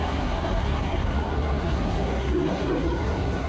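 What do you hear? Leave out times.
JR 209 series 500-subseries electric commuter train pulling out of a station, wheels rumbling on the rails as it picks up speed, with a faint whine rising in pitch as it accelerates.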